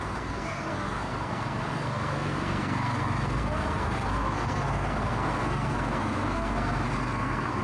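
A motor vehicle's engine running over street background noise, growing louder in the middle and easing off again, with faint voices.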